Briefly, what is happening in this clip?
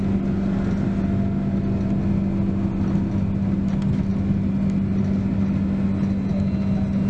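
Inside a moving trolleybus: the electric traction motor's whine rises and falls in pitch several times as the bus speeds up and slows, over a steady low hum. Short rattles and clicks from the body come through now and then.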